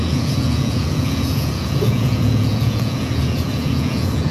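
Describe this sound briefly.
Steady low engine and road rumble inside a city bus, with a faint steady high whine.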